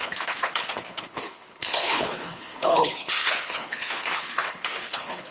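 3D-printed plastic gear train and escapement, driven by a falling weight, running fast with a dense clattering rattle of ticks, and a sharper knock about two seconds in.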